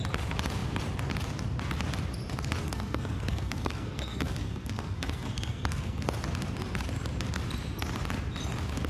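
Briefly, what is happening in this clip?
Several basketballs dribbled at once on a hardwood gym floor: a dense, continuous run of overlapping bounces.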